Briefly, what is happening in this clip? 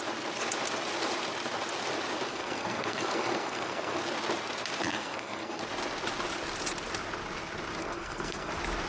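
Steady rain.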